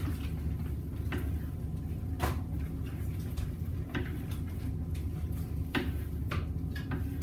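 A slicing knife cutting deboned ham against the grain, with a handful of short knocks and scrapes as the blade goes through and meets the board, over a steady low hum.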